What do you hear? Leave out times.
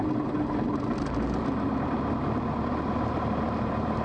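Single-engine light airplane's piston engine and propeller idling steadily during the landing rollout, heard from inside the cockpit.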